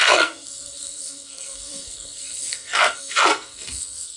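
Four short scraping strokes in two quick pairs about three seconds apart, over a faint steady hum.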